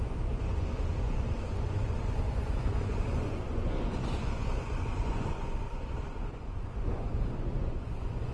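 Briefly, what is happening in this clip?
Honda Africa Twin 1100's parallel-twin engine running steadily at low road speed as the motorcycle rolls along, with most of its sound in the low range.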